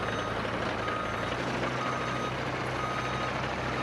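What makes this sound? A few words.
backup alarm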